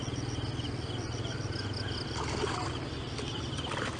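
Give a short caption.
A steady low engine-like hum with repeated high chirping in short, regular runs, and a few faint sharp clicks or splashes.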